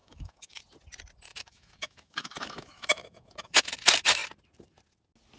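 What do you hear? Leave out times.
Cordless power driver running in about six short bursts, spinning bolts out with a socket on a long extension, with scraping and handling of tools and parts in between.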